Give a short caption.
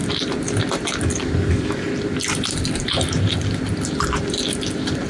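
Close-miked eating: wet chewing and crunchy bites of rice with butter chicken curry eaten by hand, made up of many quick, sharp mouth clicks.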